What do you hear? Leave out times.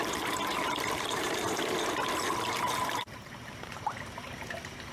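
Water trickling and splashing.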